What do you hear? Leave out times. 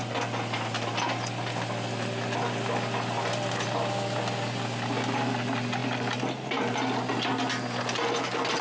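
Mini excavator's diesel engine running steadily.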